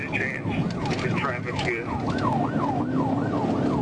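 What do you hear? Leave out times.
Police patrol car driving at high speed, with a steady engine, road and wind noise in the cabin.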